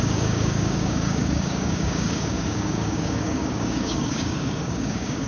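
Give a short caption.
Steady high-pitched insect drone over a low, steady rumble.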